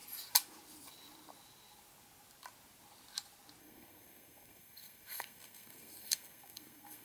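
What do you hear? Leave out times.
Scattered sharp clicks and light taps with soft rustling: small parts or packaging of a model train set being handled.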